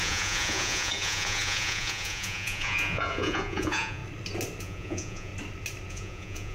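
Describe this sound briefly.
Sliced radish, onions and tomatoes sizzling in a cast iron kadai while a spoon stirs and scrapes through them, with a few sharp knocks.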